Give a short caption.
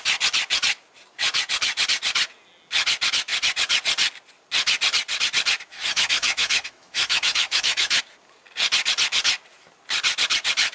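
Sandpaper rubbed by hand over an olive-wood bracelet.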